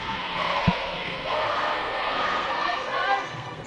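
Volleyball serve: a single smack of a hand on the ball about a second in, over steady crowd chatter.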